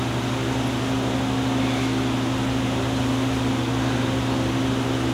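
Steady low hum with a constant hiss, the level unchanging throughout.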